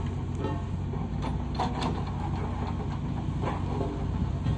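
JCB backhoe loader's diesel engine running steadily, with a few short clanks and scrapes as the backhoe bucket works the stony roadside.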